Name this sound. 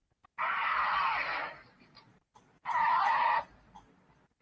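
cougar and bear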